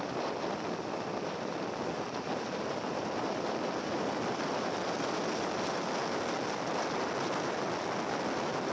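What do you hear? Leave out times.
Steady rush of wind and road noise from a Yamaha XT1200Z Super Ténéré motorcycle riding along at speed, picked up by its on-board camera.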